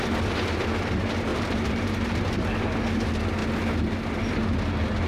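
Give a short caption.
Steady road noise inside a moving car's cabin: a low rumble with a steady low hum.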